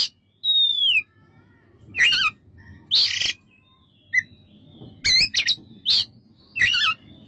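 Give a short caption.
Male Oriental magpie-robin singing.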